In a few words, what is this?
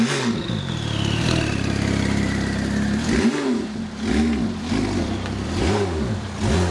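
car engine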